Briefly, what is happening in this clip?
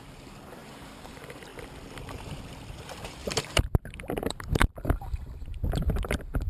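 Lake water splashing and sloshing around a camera held at the waterline.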